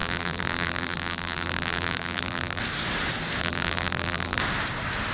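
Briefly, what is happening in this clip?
Heavy hail of large hailstones hitting the house's roof and the ground outside, a loud, steady din of countless impacts with no let-up.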